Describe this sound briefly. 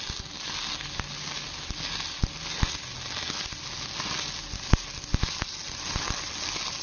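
Stick (SMAW) arc welding on sheet steel. After a few short scratchy bursts.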